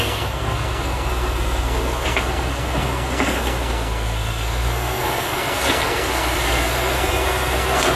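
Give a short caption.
Heavy diesel construction machinery running steadily: a low engine rumble with a few short knocks or clanks scattered through it.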